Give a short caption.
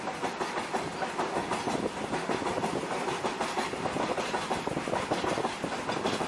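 Long freight train of covered wagons rolling past close by, just behind twin WAG-5 electric locomotives. A steady, loud rumble with a rapid clickety-clack of wheels over rail joints.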